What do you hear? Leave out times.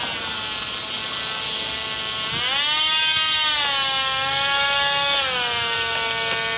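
Electric ducted-fan motor of a radio-control F-16 model jet whining, its pitch rising and falling repeatedly with the throttle as the model taxis.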